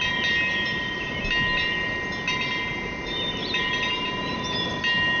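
Small hanging metal wind bell, its clapper swung by the wind through the fish-shaped wind catcher, striking the bell about six times at uneven intervals. Each strike rings on in a clear, lingering tone that carries into the next.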